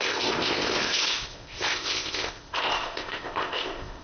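A tarot deck being riffle-shuffled three times, each a quick run of cards flicking together lasting about a second or less.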